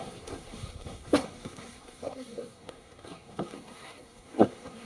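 Scattered light taps and knocks of things being handled, with two sharper knocks, about a second in and near the end.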